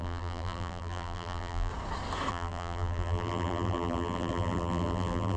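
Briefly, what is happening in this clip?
Four-wheel drive moving slowly over rough ground, its engine and running gear giving a steady low rumble.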